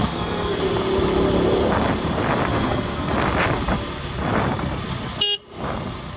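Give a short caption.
KTM RC sport motorcycle engine running under way, with wind noise on a helmet-mounted microphone.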